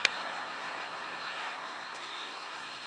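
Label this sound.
insects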